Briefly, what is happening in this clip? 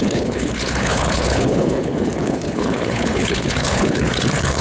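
North American SNJ's nine-cylinder Pratt & Whitney R-1340 radial engine and propeller running at low power as the plane taxis, a steady low drone.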